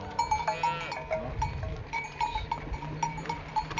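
Cowbells clanking irregularly on a herd of cattle moving along a dirt road, with a short high-pitched animal call about a second in.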